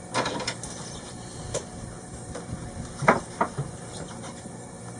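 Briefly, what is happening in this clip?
Irregular clicks and knocks of hands handling wiring and hardware at a boat's ground bus, a few of them sharper, over a steady low hum.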